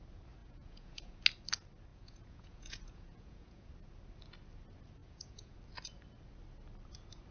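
Roasted chestnut shells being cracked and peeled by fingers: a scatter of short, crisp cracks and snaps, the loudest pair about one and a half seconds in.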